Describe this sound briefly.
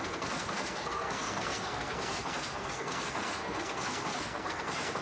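Class 444 Desiro electric multiple unit passing close by, wheels clattering over the rail joints in a steady run of clicks over a loud rumble.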